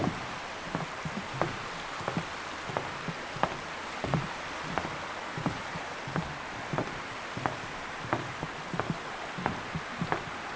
Chaos du Chéran, Sent. de la Passerelle, Cusy, France - Pas passerelle
Traversée de la passerelle du Chéran à Cusy, chaussures de vélo aux pieds.
Auvergne-Rhône-Alpes, France métropolitaine, France, August 2022